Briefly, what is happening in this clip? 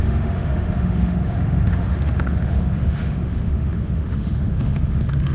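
A dog eating rice from a coconut-shell bowl close to the microphone.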